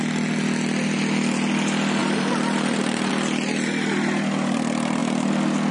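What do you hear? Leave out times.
Orchard DLX compact tractor's diesel engine running steadily while it drives a rotavator through the soil. Its note dips and wavers a few times as the load changes.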